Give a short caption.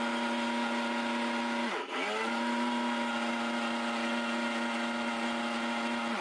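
Prestige mixer grinder's motor running at high speed while its small stainless-steel jar grinds rice into powder, giving a steady, loud hum.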